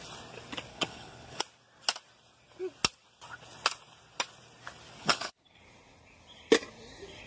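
Irregular sharp clacks, about nine of them, of plastic toy lightsabers striking each other in a mock duel.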